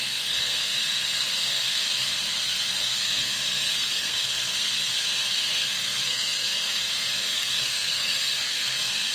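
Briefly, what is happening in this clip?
Milling machine running steadily, an even high-pitched hiss that holds the same level throughout.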